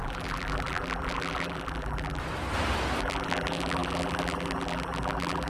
Tongelresestraat, Eindhoven
Queens Night 2010-04-30 00:22, Traffic Lights, traffic
Noord-Brabant, Nederland, European Union